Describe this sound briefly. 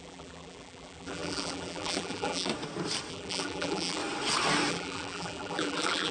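A knife slicing through a partially frozen venison roast on a cutting board.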